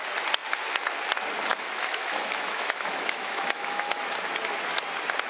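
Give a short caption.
Stadium crowd applauding steadily, a dense patter of hand claps, with faint voices calling in the crowd beneath it.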